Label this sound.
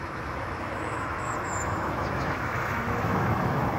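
ambience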